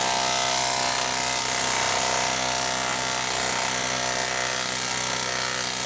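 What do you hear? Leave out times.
Hilti half-inch cordless impact wrench hammering steadily without a break as it backs a large lag screw out of a wooden log round.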